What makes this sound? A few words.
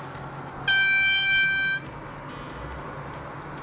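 horn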